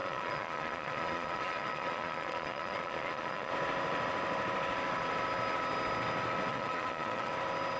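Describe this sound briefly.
News helicopter's engine and rotor noise: a steady drone with constant whining tones.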